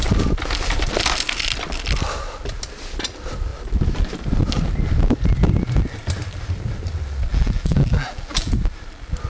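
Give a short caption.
Mountain bike ridden over a rough rocky trail and wooden north shore boardwalk on an on-board camera: wind buffeting the microphone in surges, with frequent rattles and knocks from the bike and tyres over the rough surface.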